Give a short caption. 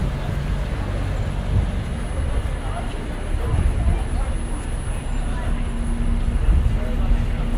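Busy city street ambience: a steady rumble of passing traffic with passers-by talking.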